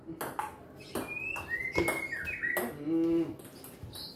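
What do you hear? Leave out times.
Irregular sharp clicks and knocks.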